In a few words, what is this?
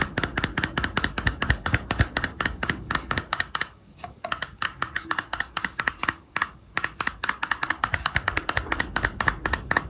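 remote control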